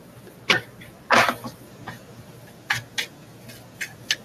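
Tarot cards being shuffled and handled: a scattering of about six sharp snaps and clicks, the loudest about a second in.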